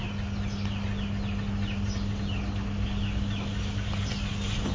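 Birds chirping over and over, short falling chirps a few times a second, over a steady low hum.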